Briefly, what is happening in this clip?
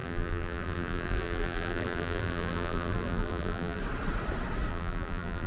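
Road traffic.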